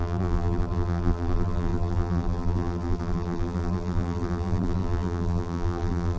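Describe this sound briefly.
Steady low rumble of distant vehicles.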